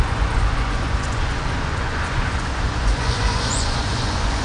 all the mornings of the ... - apr 2 2013 tue